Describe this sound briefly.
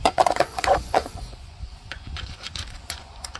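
Plastic air-filter cover and its hardware being fitted on a small engine by hand.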